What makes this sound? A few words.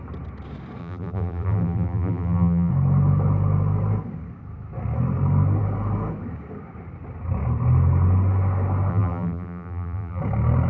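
backhoe loader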